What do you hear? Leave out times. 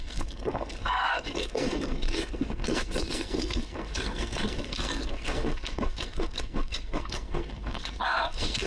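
Close-miked wet chewing and mouth smacking while eating braised lamb sausage, dense with small clicks throughout.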